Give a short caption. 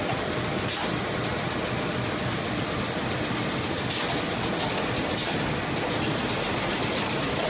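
Plastic bag making machines running: a steady mechanical clatter and hum.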